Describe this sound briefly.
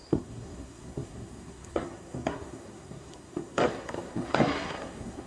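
Fireworks going off.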